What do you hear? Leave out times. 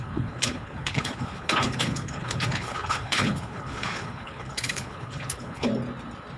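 Lever chain hoist being ratcheted to tension a tie-down chain: repeated sharp clicks of the ratchet and rattling of the chain with each stroke of the lever, over a steady engine hum.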